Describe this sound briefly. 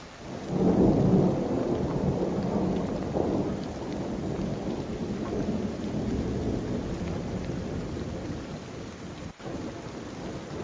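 Strong wind gusting through oil palm fronds and rumbling on the microphone.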